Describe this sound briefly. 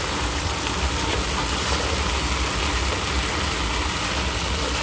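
Diced eggplant, onion and peppers frying in an electric skillet: a steady sizzle.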